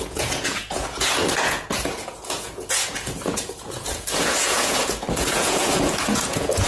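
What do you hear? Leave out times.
Cardboard packaging being handled: a printed lamp box opened and the brown inner carton slid out of it, with irregular scraping and rustling of cardboard and a few light knocks.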